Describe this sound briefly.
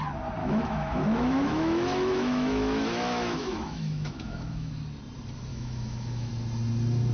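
Drift car's engine heard from inside the cabin, its revs swinging up and down during a slide while the tyres screech.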